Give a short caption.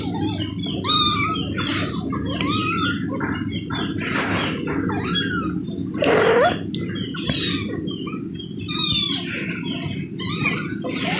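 Kittens mewing: many short, high-pitched calls one after another, faint.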